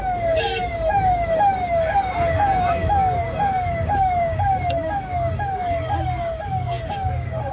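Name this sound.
siren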